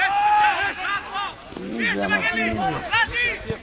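Several men's voices shouting and calling out over one another at a football match, loud and close, with one lower voice joining about halfway through.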